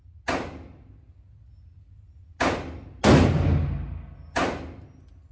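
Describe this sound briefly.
Gunshots at an indoor range, a Ruger Redhawk .44 Magnum revolver fired double action.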